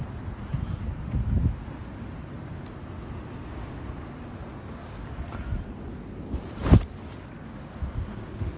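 Wind buffeting the microphone of a hand-held camera, an uneven low rumble, with one sharp knock about six and a half seconds in.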